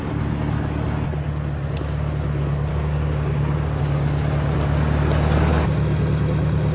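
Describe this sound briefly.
The four-cylinder gasoline engine of a 1957 Ford Workmaster 641 tractor running at a steady low speed.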